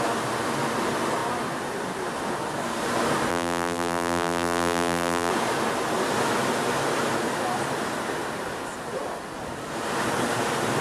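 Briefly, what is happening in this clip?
Steady rushing of wind and sea over a camcorder microphone on a moving ship's deck.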